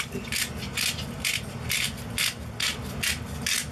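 A hand-twisted pepper mill grinding pepper in a steady run of short strokes, about two or three turns a second.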